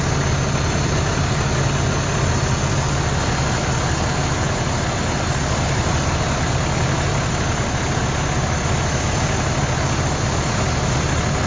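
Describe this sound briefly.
Fire engine's engine running steadily at pumping speed, driving its fire pump to send water into a 4-inch supply hose.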